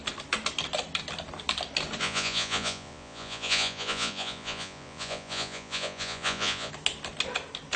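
Computer keyboard typing: a rapid, irregular run of key clicks, with a faint steady low hum underneath.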